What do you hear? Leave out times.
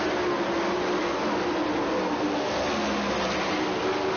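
A field of 410 sprint cars racing on a dirt oval, their 410-cubic-inch V8 engines at full throttle. The sound is loud and constant, with several overlapping engine notes rising and falling as the cars circle the track.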